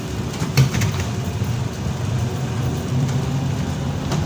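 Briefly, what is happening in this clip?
ZiU-682G trolleybus under way, heard from inside: a steady low rumble of the running gear with a faint whine. A few sharp knocks cut through it.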